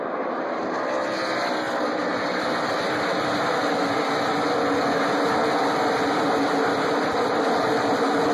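A pack of NASCAR Sprint Cup stock cars' V8 engines running at racing speed as the field passes. The sound swells about a second in and stays loud as the cars go by.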